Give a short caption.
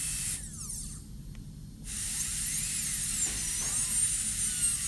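High-speed dental handpiece whining steadily with water spray as its bur cuts the mesial proximal box of a plastic typodont maxillary first molar.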